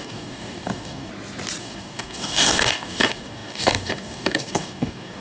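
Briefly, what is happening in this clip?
Scattered rustles, scrapes and clicks of things being handled close to the microphone.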